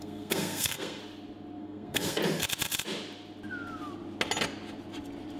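MIG welder crackling as it tacks a steel exhaust pipe onto a scooter, in three short bursts about a second apart, the middle one the longest. A steady low hum runs underneath.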